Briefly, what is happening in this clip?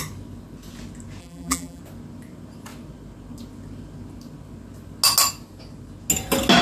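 Metal kitchen tongs clinking and knocking against a ceramic baking dish and a glass bowl as sausage pieces are lifted out and laid on the pasta.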